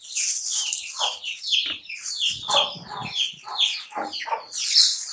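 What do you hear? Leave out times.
Birds chirping.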